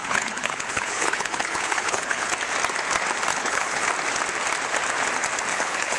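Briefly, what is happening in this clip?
A congregation applauding in a church: sustained, dense clapping from many people standing in the pews, steady throughout.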